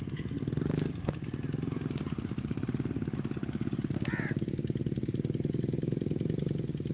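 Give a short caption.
An engine running steadily with a low, rapidly pulsing hum.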